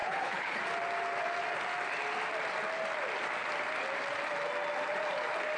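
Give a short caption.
Audience applauding steadily after an a cappella barbershop performance, with a few long cheers held over the clapping.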